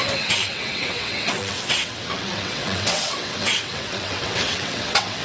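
Small bench lathe running as it turns brass parts, with a steady hiss over a low hum, and irregular sharp clicks and clinks of metal about once a second.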